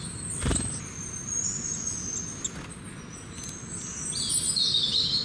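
Small songbirds singing and chirping in a forest, with thin high whistled notes and a louder warbling phrase late on. There is a single soft knock about half a second in.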